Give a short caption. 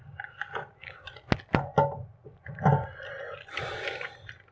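Scattered sharp clicks of small plumbing fittings being handled.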